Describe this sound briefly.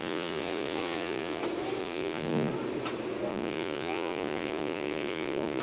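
Electric nail drill running steadily with a sanding band bit, grinding down an artificial nail tip.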